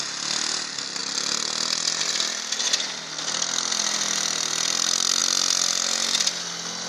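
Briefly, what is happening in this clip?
Small engine of a Leshy 2x2M two-wheel-drive fat-tyre motorcycle running and revving up and down as it is ridden through snow.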